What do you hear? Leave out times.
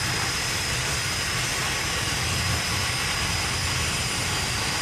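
Loaded grain hopper wagons rolling past in a steady, continuous noise, with thin high-pitched wheel squeal on top.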